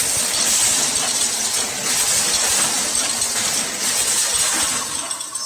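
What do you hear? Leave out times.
Machinery of a square tin-can production line running, with a steady rushing noise and many light metallic clinks.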